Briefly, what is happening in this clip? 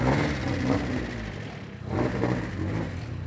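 A Nissan S15's turbocharged Honda K24 four-cylinder running at low speed with a few short throttle blips as the car moves off.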